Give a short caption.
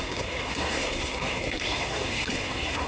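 A metal ladle stirs potatoes in tomato gravy in an aluminium pot, with runs of quick clinks and scrapes against the pot. Underneath is a steady sizzling hiss of the pot cooking on the heat.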